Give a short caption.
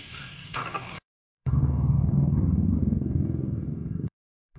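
Chicken pieces frying and sizzling in oil in a metal kadai, stirred with a metal spatula that clicks and scrapes against the pan now and then.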